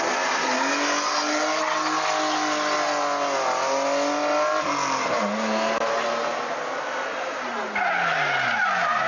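BMW E36 rally car engine revving hard through a hairpin, its pitch climbing and falling repeatedly with sharp drops and recoveries as it shifts and accelerates away. Tyres squeal in the second half, and another car's engine comes in at the very end.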